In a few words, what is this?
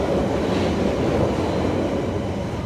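subway train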